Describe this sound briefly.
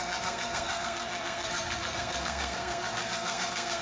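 Electric welding arc on steel, crackling and hissing steadily as a continuous weld is run while the positioner turns the piece, over a steady whine.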